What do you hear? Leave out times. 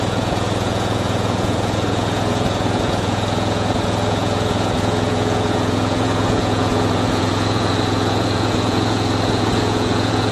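McCulloch Premium 6053CD lawn mower's petrol engine running steadily at an even speed, with no revving or misfiring.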